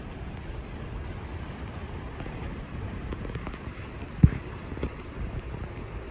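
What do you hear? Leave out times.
Steady rush of river current running over a shallow gravel riffle, with wind rumbling on the microphone in gusts.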